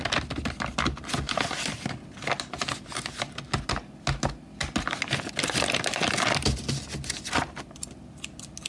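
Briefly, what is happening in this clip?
Handmade paper blind bag crinkling, rustling and tearing in irregular bursts as it is handled and cut open with scissors, with short quiet pauses.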